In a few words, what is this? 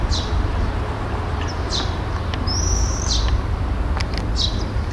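cat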